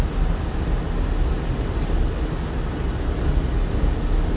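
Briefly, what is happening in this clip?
Steady road noise inside a car at highway speed: the rumble of tyres and engine.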